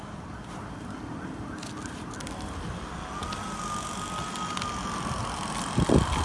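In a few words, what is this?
outdoor ambience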